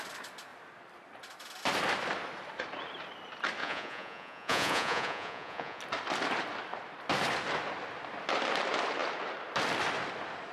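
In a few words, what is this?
fireworks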